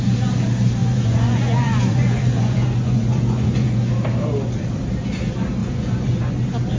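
Restaurant ambience: a steady low hum with indistinct voices of other diners in the background.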